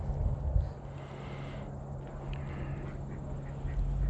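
Ducks quacking faintly in the background, a few short calls over a low steady hum.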